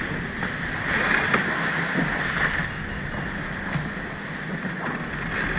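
Steady rushing noise of wind and water on a sailboat, with wind buffeting the microphone.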